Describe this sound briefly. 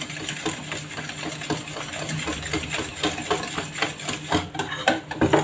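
Pancake batter being beaten by hand in a ceramic dish.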